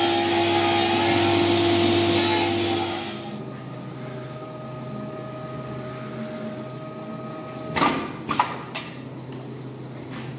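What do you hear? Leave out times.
Sliding panel saw running and cutting melamine-faced board: a steady whine over the hiss of the cut.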